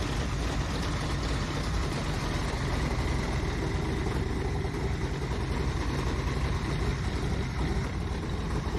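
Big-block Chevy V8 marine engine with tubular headers idling steadily.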